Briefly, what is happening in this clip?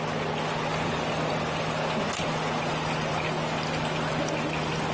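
Water trickling and pouring steadily into an aquaponics fish tub, over a steady low hum.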